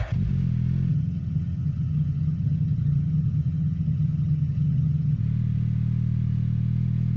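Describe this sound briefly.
2021 Suzuki Hayabusa's 1340 cc inline-four through an Akrapovic slip-on silencer with the baffle removed. It starts with a brief starter whir, catches at once and settles into a loud, steady idle.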